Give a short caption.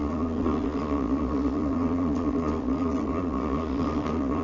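A steady machine hum with a few faint, short taps and clicks.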